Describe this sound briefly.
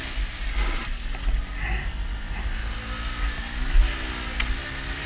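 Piaggio Ciao moped's small two-stroke engine running while ridden, its pitch rising and falling as the throttle is opened and eased, under heavy wind rumble on the microphone.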